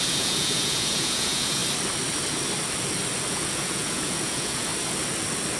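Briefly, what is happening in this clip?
Shallow rocky stream rushing steadily over boulders and small rapids, an even hiss of running water.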